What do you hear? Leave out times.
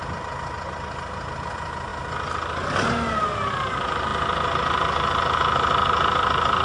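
Kubota M108S tractor's four-cylinder diesel engine idling steadily.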